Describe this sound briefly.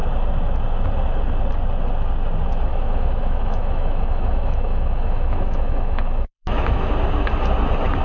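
Engine of a trials-prepared Land Rover working as it climbs a muddy sand bank, under a steady low rumble.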